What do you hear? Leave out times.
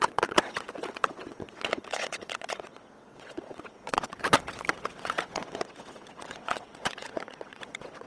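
A dense, irregular run of clicks, knocks and rattles from plastic dashboard trim and wiring harness being worked loose and handled.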